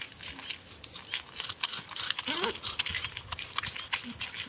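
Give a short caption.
Porcupine eating, with quick crunchy chewing clicks throughout and soft mumbling vocal noises as it eats.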